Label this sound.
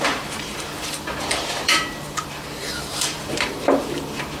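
handling noise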